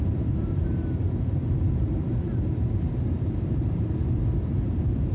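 Airplane cabin noise heard at a window seat after takeoff: the steady low rumble of the engines and rushing air.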